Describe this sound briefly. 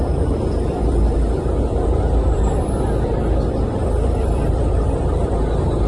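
River ferry under way: a steady, unbroken rumble of the boat's engine and rushing water, heavy in the low end, with wind on the microphone.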